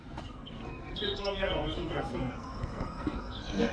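A black vintage car pulling into the yard, its gearbox whining with a pitch that falls and then rises again. Birds chirp in the background.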